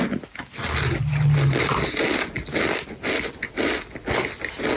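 A person chewing a mouthful of thick kettle-cooked potato chip, with a run of short crisp crunches. About a second in comes a low closed-mouth hum.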